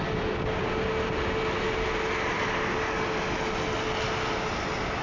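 Airbus A320neo's CFM LEAP-1A turbofans running at idle as the airliner rolls slowly on a wet runway after landing. A steady hum, which fades near the end, sits over a constant hiss.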